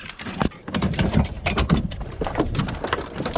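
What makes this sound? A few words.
dog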